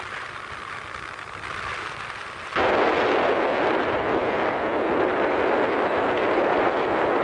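Steady rushing wind noise on the microphone during a motorcycle ride, jumping abruptly louder about two and a half seconds in.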